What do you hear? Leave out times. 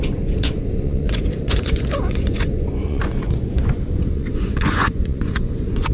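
Aluminium foil tape being peeled and pressed onto a leaking duct to seal it: a string of crinkling clicks and scrapes.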